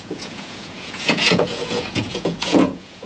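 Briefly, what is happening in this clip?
Wood paneling being worked and fitted by hand: irregular sharp knocks and clicks, some in quick clusters, with rubbing and handling noise between them.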